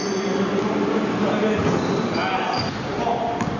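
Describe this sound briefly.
Live game sound of an indoor basketball game: the ball bouncing on the hardwood floor, shoes squeaking on the court, and players' voices calling out, all echoing in the gym.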